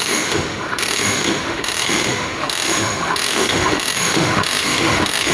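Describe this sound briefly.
A sectioned TVS 50 two-stroke moped engine being turned over by hand: the spinning flywheel, crank and gears clatter with rapid clicking. The sound comes in two spells.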